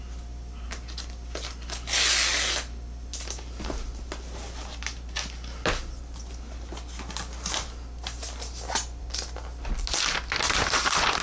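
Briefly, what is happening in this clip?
Packaging of an Apple Magic Keyboard being opened by hand.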